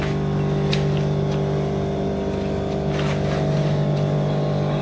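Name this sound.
hum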